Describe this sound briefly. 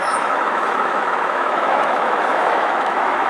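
Fire rescue truck's engine idling steadily in the station bay.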